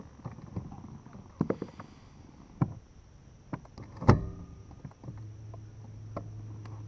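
Scattered light knocks and clicks aboard a fishing boat, with one sharp knock about four seconds in. About a second later a steady low motor hum starts and keeps running. A steady high insect drone sounds throughout.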